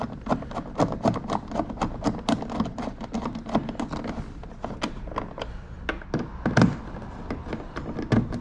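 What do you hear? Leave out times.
Hand tools working bolts into the hard plastic body panels of a Kawasaki Ultra 310 jet ski: a socket ratchet turning, with many quick clicks and knocks of tool and plastic and a few louder thuds.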